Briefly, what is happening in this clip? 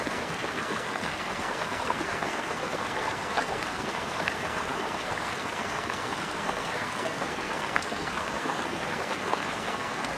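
Small shallow mountain stream running steadily over stones.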